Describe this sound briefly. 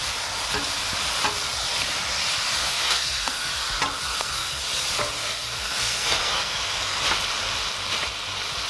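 Zucchini, onion and chillies sizzling loudly in an oiled wok as a wooden spatula stirs and tosses them.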